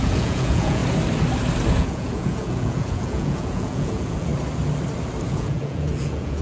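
Water running and splashing over stones in a shallow ornamental channel, a steady rush. A little over a second in it drops to a softer, quieter bubbling from the fountain jets of a koi pond.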